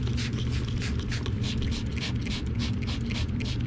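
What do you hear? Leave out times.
A steady low mechanical rumble.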